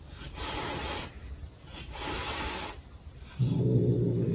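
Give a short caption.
Turkish Van cat hissing in three short bursts.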